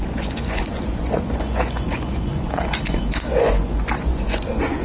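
Close-miked chewing of a mouthful of instant noodles, with a soft slurp as the forkful goes in at the start and scattered wet mouth clicks throughout.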